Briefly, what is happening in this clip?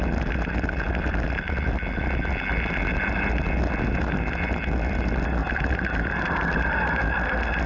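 Mountain bike rolling fast along a gravel trail: continuous tyre crunch and rumble with frequent small rattles and knocks from the bike, and wind buffeting the microphone. A steady high hum runs underneath.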